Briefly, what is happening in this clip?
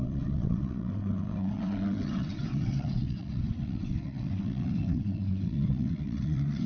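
Diesel engines of race buses and coaches running as they drive past close by, a steady low engine drone.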